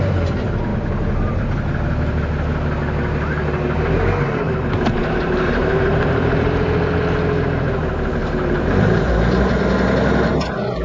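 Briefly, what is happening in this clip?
Forklift engine running from the operator's seat, its pitch climbing and falling as the throttle is worked, with a steady higher whine over it.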